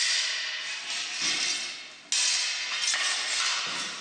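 Steel swords and bucklers clashing in sword-and-buckler fencing: two sharp metal strikes, one right at the start and one a little past halfway, each ringing out and slowly fading.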